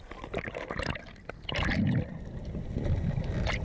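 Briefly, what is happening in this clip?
Water sloshing and gurgling around a freediver's camera as it goes under on a dive.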